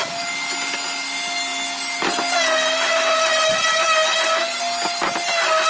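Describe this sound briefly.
A corded circular saw spins up with a rising whine and cuts through a plywood panel.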